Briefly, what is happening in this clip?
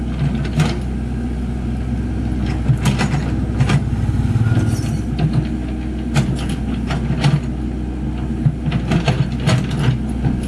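Komatsu PC78US mini excavator's diesel engine running steadily under digging load, with frequent short, sharp metallic clinks and knocks from the bucket and its linkage as it scrapes and scoops soil.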